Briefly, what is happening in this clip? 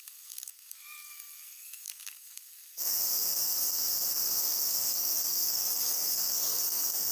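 A steady, high-pitched insect chorus shrilling.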